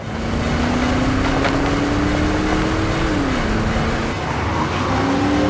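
Car engine accelerating hard, its pitch climbing steadily, dropping at a gear change a little past halfway, then climbing again, over a steady rush of road noise.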